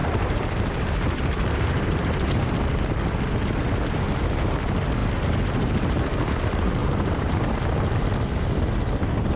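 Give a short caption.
Light helicopter's rotor and engine running steadily, heard from the open door while flying low, with wind rushing past.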